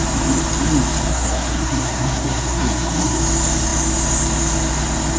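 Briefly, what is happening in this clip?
Tuckerbilt T630 concrete transporter's engine running steadily, heard from the operator's cab, with a high hiss that swells and fades a few times.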